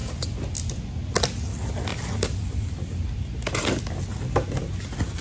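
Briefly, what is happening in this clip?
A box cutter slitting the packing tape along the seam of a large cardboard box, with short scrapes, clicks and tearing of tape and cardboard as the flaps are worked open, over a steady low hum.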